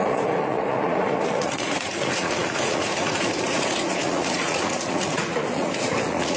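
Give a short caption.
Industrial shredder's hooked cutter discs crushing and snapping plastic items.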